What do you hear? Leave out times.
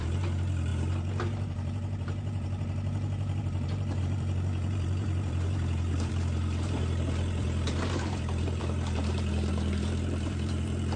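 Compact excavator's diesel engine running steadily, swelling now and then under hydraulic load as the arm and bucket work. A few knocks and clatter of the bucket digging through debris.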